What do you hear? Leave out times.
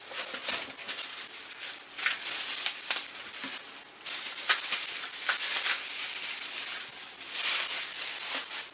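Clear plastic packaging crinkling and rustling as a wrapped tablet case is handled and taken out of a cardboard box. It is an irregular crackle with sharper bursts now and then.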